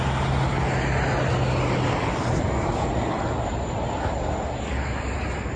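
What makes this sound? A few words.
diesel engine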